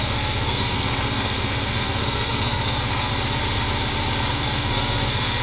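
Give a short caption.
A Moskvich 2140's M412 1.5-litre four-cylinder engine idling steadily, warmed up with the choke off, while its carburettor idle mixture is being tuned; it had been running over-rich.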